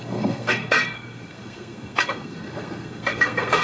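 Kitchenware being handled on a counter and stove: a few separate clinks and knocks of glass and metal, some ringing briefly, with a quick cluster of them near the end.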